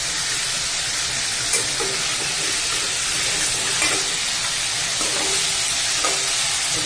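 Chicken pieces sizzling as they shallow-fry in hot oil in a kadhai, a steady hiss of browning meat. A metal slotted spoon clicks against the pan a few times as the pieces are turned.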